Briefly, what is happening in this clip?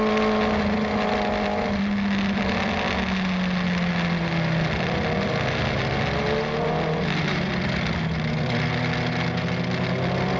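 Dwarf car's engine heard from inside the cockpit, revving up and falling back again and again through the corners of a dirt oval.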